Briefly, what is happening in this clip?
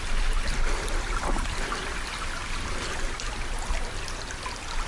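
A small brook trickling over stones, with a few faint knocks and rustles on top.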